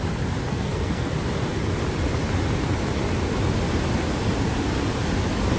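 Mountain stream rushing steadily, a continuous hiss of fast-moving water; the stream is swollen with high water.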